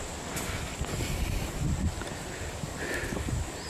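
Footsteps on a sandy dirt road and the irregular low knocks and rustle of a handheld camera rig being carried while walking, with a faint steady high insect drone.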